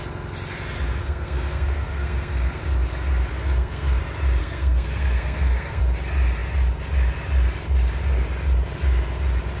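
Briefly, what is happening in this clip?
A small electric piston air compressor runs with a low, pulsing throb and steady hum. Over it, compressed air hisses from a hand-held air-gun nozzle aimed at a carved wooden statue, with many brief breaks as the trigger is let off.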